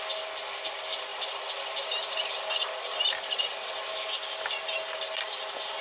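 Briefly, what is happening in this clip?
Pencil scratching on paper in short, irregular strokes.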